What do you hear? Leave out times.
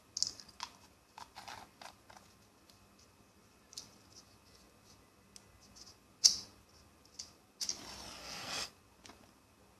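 Plastic bottle caps and wooden matchsticks handled on a tabletop: scattered sharp clicks and taps.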